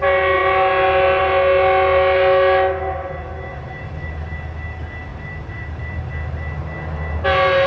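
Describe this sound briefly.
Train air horn sounding a series of blasts: a long blast broken by a short one.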